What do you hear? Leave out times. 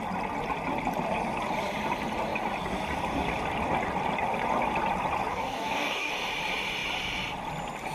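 Scuba diver breathing through a regulator underwater.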